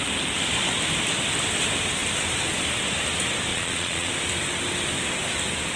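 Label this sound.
ambience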